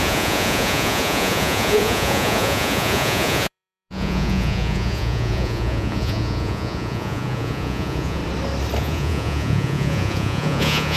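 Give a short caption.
Heavy rain pouring onto a street, a steady rushing hiss.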